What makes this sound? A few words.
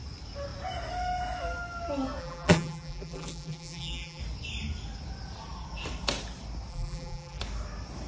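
rooster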